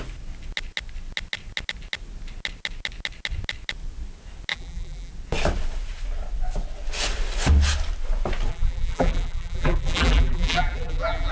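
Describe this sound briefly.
Footsteps and thumps in a small room.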